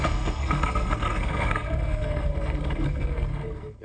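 Yuneec E-Spyder ultralight's electric motor and propeller running, heard from a wing-mounted camera with heavy wind rumble on the microphone. A thin whine falls slowly in pitch over the last two seconds before the sound drops away.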